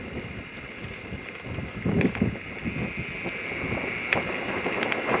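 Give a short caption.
Wind buffeting the camera microphone in a low, uneven rumble.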